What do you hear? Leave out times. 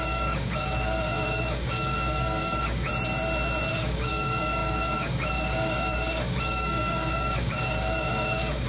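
Laguna laser cutter's motion system driving the laser head over a bamboo board.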